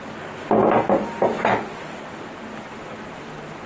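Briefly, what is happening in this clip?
Sharp metal knocks and clinks, single or in short runs, as the valve springs and valves are worked out of a diesel engine's cylinder head.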